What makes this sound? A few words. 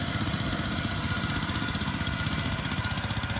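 tractor engine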